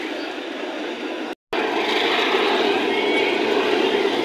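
Jalebi batter frying in a karahi of hot oil: a steady, dense sizzle, cutting out for a moment about one and a half seconds in.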